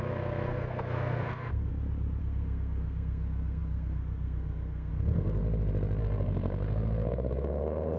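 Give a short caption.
Turbocharged 2004 Subaru Forester XT engine with a Blouch 18G-XT turbo, run through a 5-speed manual. It cruises steadily.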